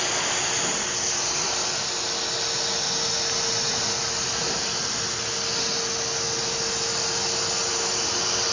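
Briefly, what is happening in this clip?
LVLP paint gun hissing steadily as it sprays a wet coat of clear onto a car door, with a steady low tone under the hiss.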